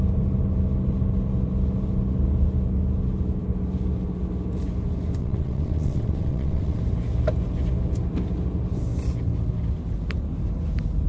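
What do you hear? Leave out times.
Car driving on a snow-covered road, heard from inside the cabin: a steady low rumble of engine and tyres with an even engine hum.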